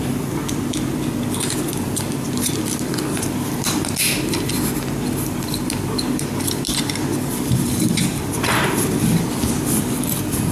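LEGO Technic plastic parts clicking and scraping as they are handled and fitted into a wheel hub, in scattered small clicks, with a louder click about three and a half seconds in and a louder scrape about eight and a half seconds in.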